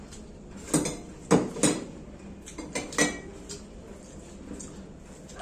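Hand mixing rice on a stainless steel plate, with five sharp metallic clinks against the plate in the first three and a half seconds.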